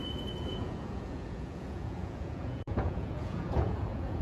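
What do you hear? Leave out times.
Steady running rumble of a public transit vehicle.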